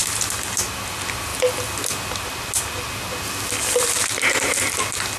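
Clear gel slowly pouring from a plastic bottle into a plastic applicator bottle: faint squishing with a few scattered small clicks.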